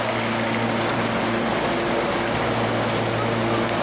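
Meitetsu 300 series electric train standing at a platform, its onboard equipment giving a steady low hum with several even overtones. A faint click comes near the end.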